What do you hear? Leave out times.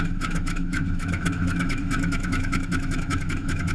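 Wright R-1820 nine-cylinder radial engine of a 1945 FM-2 Wildcat fired by a shotgun-cartridge (Coffman) starter.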